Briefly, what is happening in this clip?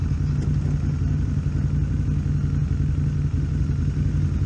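Motorcycle engine running at a steady, even speed, heard close up from the bike, with a few faint clicks.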